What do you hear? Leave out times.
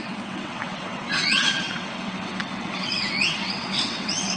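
Birds chirping, a scatter of short rising calls, over faint outdoor background.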